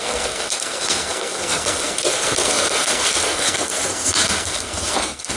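Footsteps crunching in crusty snow with irregular snaps and cracks of twigs and brush as a long dead pole is carried through the woods; the sharpest crack comes about four seconds in.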